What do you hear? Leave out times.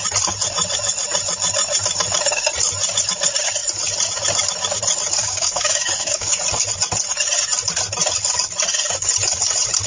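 Wire whisk beating thick lemon curd in a stainless steel saucepan, the wires scraping quickly and steadily against the pan as butter is whisked in to melt.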